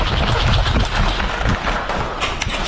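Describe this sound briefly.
A player in airsoft kit on the move.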